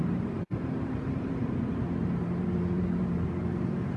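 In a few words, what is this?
room tone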